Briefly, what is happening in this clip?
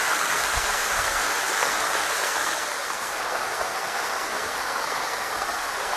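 Steady rush of a waterfall on the Clarence River below the gorge lookout.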